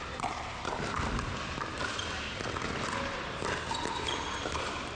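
Basketball game: a ball bouncing on a court, with irregular knocks over a background of crowd voices.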